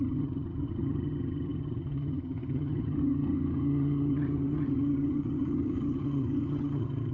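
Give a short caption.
Four-stroke dirt bike engine running while being ridden.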